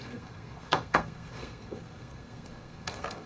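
Dry-erase marker on a whiteboard: two sharp strokes about a second in, then a quick run of short strokes near the end.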